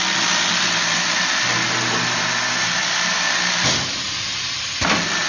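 The SCMI MB 63 boring machine's drilling motors running with a steady hissing whir, and a low hum joining in about one and a half seconds in. Two sharp clacks come about three and a half and four and a half seconds in.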